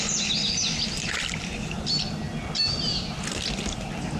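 Songbirds chirping: quick runs of high notes at the start, then single short calls about two and three seconds in, over faint outdoor background. A faint short knock comes about one and a half seconds in.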